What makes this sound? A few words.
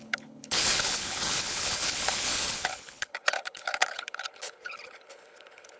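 workshop handling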